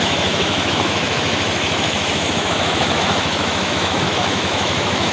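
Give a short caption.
Shallow stream fed by hot-spring outflow, rushing over stones in a steady, even wash of water noise.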